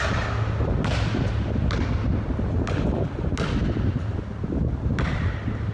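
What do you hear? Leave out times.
A basketball bouncing on a hard outdoor court, about seven sharp thuds at uneven intervals. Each bounce echoes under the pavilion's metal roof.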